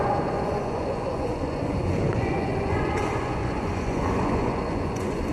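Steady rumble of quad roller-skate wheels rolling over the rink floor during roller hockey play, with a single sharp knock about halfway through.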